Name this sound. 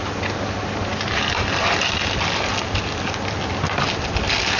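plastic wrap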